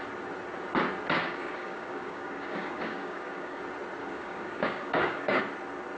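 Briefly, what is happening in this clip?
Padded sparring sticks striking each other in sharp, sudden hits.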